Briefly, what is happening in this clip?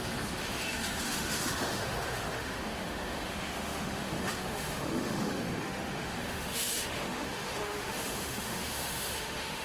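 Double-decker passenger coaches of an Indian express train rolling past on the track.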